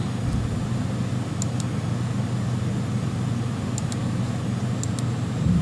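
Computer mouse clicking several times, some clicks in quick pairs, over a steady low hum.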